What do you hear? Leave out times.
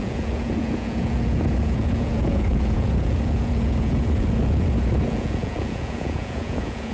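Diesel engine of a crawler excavator running steadily with a deep hum.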